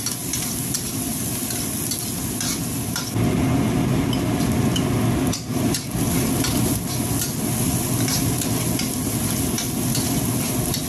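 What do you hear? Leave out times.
Chopped onion, garlic and vegetables sizzling in oil in a stainless steel wok, with a metal spatula scraping and clicking against the pan in quick, irregular strokes as they are stir-fried.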